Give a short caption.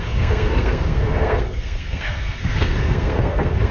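Wind buffeting an action camera's microphone while a mountain bike is ridden through a dirt jump line, with a heavy, churning rumble of wind and tyres on the dirt.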